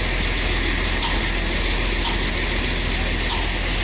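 Heavy diesel engine idling steadily, with three short, sharp clicks spread through the sound.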